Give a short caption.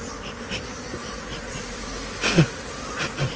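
Honeybees buzzing faintly and steadily as they are driven to fly off a frame from a queenless, smoked colony.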